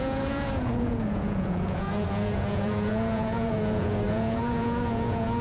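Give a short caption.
Race car engine at speed on a dirt oval, heard from inside the car. Its pitch climbs steadily.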